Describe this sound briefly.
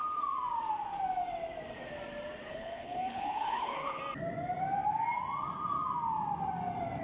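Fire-engine siren wailing: its pitch climbs.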